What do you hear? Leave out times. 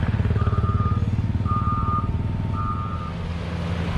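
Caterpillar 120 motor grader's diesel engine running steadily under load.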